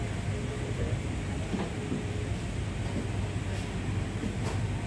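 Bangkok MRT Yellow Line monorail train running on its rubber tyres, heard from inside the car: a steady low rumble, with a couple of faint ticks in the second half.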